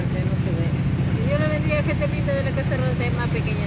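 Vehicle engine droning steadily inside the cab while driving, with voices talking over it from about one and a half seconds in.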